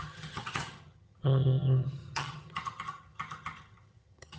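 Typing on a computer keyboard: quick runs of key clicks. About one and a half seconds in, a short steady hum, the loudest sound here, breaks into the typing before the clicks resume.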